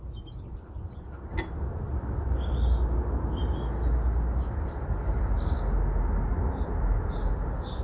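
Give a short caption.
Sharp metal clicks and clinks of a small wrench and left-hand screw extractor working a seized brake disc screw loose.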